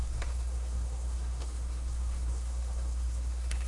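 A few scattered, faint computer-keyboard clicks over a steady low electrical hum.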